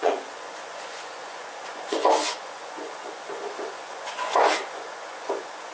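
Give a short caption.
Kitchen knife cutting through a raw turnip and knocking down onto a wooden cutting board: six separate cuts at an uneven pace.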